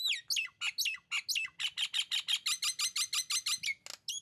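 Caged common myna singing loudly. It gives a few downward-sliding whistles, then a fast run of harsh repeated notes at about six a second, and ends with short rising whistles.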